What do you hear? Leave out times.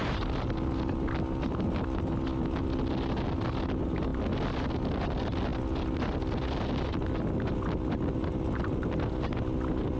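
A 2022 Honda Navi's small 109 cc single-cylinder engine running at a steady cruising speed while the bike is ridden, its pitch holding nearly level. Heavy wind rushes over the microphone the whole time.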